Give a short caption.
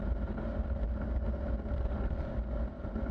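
The outboard motor of a new 2022 Mako Pro Skiff running at a steady cruising speed with the boat underway.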